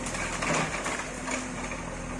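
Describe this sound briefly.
Demolition machinery.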